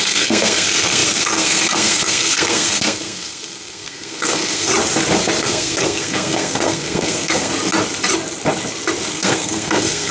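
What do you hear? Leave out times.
Shallots and drumstick pieces sizzling in hot oil in a metal kadai while a metal spoon stirs them, clinking and scraping against the pan many times.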